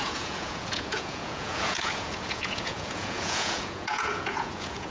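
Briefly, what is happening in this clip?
Ratchet wrench with a 10 mm socket undoing a bolt: scattered metallic clicks and clinks of the tool.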